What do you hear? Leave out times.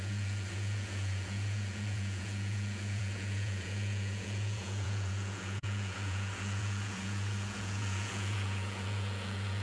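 Outboard motor of an inflatable boat running steadily under way.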